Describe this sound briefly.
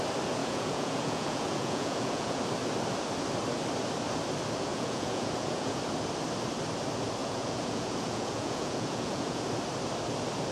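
Rushing water of the Vydra river running steadily over its bed.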